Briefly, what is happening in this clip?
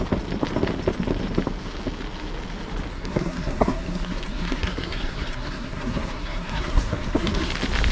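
Bicycle ridden over a rough, icy and slushy path: the tyres crackle and crunch on the ice, with a rapid run of knocks and rattles from the bike over the uneven surface. A low rumble of wind on the microphone runs underneath.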